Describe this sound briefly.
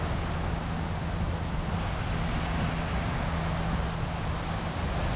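Small waves breaking and washing up on a sandy beach, with a steady low hum underneath.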